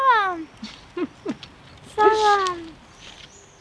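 A child's wordless vocalising: two high-pitched calls that fall in pitch, one right at the start and a second a little past two seconds in.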